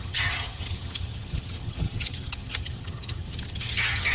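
Bacon sizzling and crackling on the grate of a charcoal drum smoker, with metal tongs clicking against the grate and strips as they are moved. The sizzle flares up briefly about half a second in and again near the end.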